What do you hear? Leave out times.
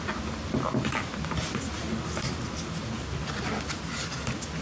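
Hands handling a smartphone and its cardboard box: irregular small clicks, taps and scrapes of fingers on the box insert and the film-covered phone as it is lifted from its tray.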